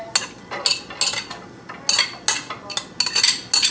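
Metal spoon clinking and scraping against a ceramic plate as chopped onion and garlic are knocked off into a pan. About ten sharp clinks, irregularly spaced, coming faster in the second half.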